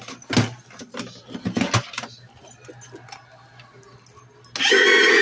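Clicks and rattles of a camera being handled and repositioned. Near the end, a loud sustained sound with many overtones starts abruptly.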